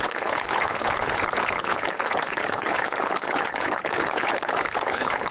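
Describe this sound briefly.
Crowd applauding.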